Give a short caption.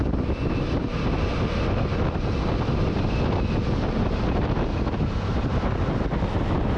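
Yamaha Tracer 700 motorcycle riding at highway speed: wind rushing over the microphone, with engine and road noise underneath.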